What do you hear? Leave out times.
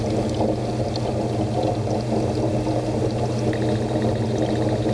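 Water in a goldfish aquarium pouring and splashing steadily, as from its filter or aeration, over a steady low hum.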